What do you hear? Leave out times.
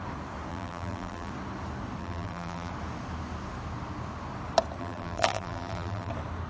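A hand tool clicking against the window-regulator bolts of a car door, a few sharp metallic ticks.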